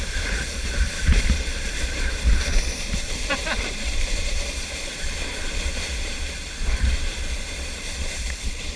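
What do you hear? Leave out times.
Sled sliding fast over packed, groomed snow: a steady scraping hiss of the sled on the snow, with wind buffeting the microphone as an irregular low rumble and bumps.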